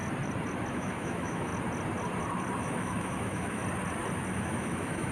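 Steady distant city traffic hum and rumble at night, with a faint high-pitched pulsing about four times a second that fades out midway.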